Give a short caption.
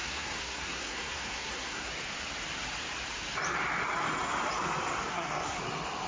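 Steady rushing of flowing water, even and without rhythm.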